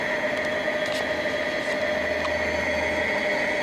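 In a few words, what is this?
milling machine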